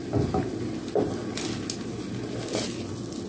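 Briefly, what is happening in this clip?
Wooden spatula scraping and tapping a pan as it pushes setting egg around, a few light scrapes and knocks spread through, over a steady low hum.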